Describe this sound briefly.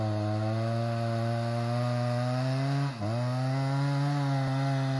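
Chainsaw running at high revs while cutting into the trunk of a large, dead ash tree.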